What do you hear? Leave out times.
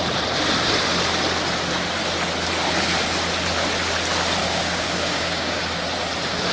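River water lapping, with the faint steady hum of a passing passenger cruise boat's engine. The boat's wake washes against the wooden landing stage.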